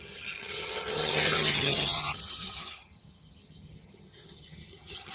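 Racing motorcycle engines revving high as they pass, swelling to a loud peak about half a second in and then cutting off abruptly midway. Near the end another racing engine approaches and grows louder.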